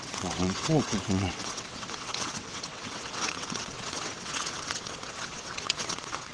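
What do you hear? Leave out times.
Low, uneven rustling and crinkling of a jacket's fabric rubbing against the microphone, swelling a couple of times, with a few short spoken words between.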